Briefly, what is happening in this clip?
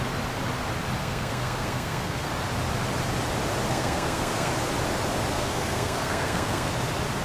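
A steady rushing noise that swells and eases slowly, with a faint low hum underneath.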